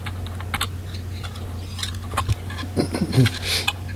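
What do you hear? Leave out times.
Hands handling the plastic shell and wiring of a Hubsan Zino 2 drone on a silicone work mat: scattered small clicks and rustles over a steady low hum.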